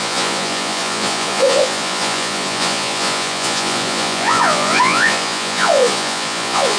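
Heavy rain falling steadily during a thunderstorm. From about halfway through there are several short, high, sliding calls.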